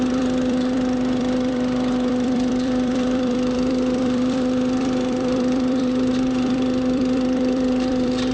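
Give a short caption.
Billy Goat KV601SP walk-behind leaf vacuum running steadily under load as it is pushed over cut dry grass, vacuuming it up.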